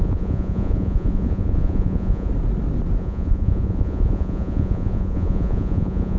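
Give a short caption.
Car driving along, with a steady low road rumble and wind buffeting the microphone.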